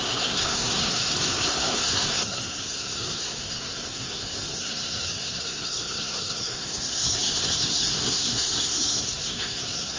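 Bathroom faucet running steadily into a sink bowl, the stream splashing onto the drain. The sound drops a little about two and a half seconds in and swells again later on.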